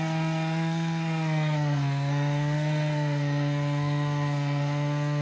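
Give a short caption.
Chainsaw on an Alaskan mill running under load as it rips lengthwise through a log. The engine holds a steady high note that dips briefly and recovers several times as the chain bites.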